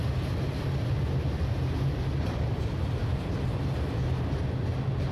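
Autorack freight train rolling past close by: steady noise of steel wheels on rail with a low hum underneath.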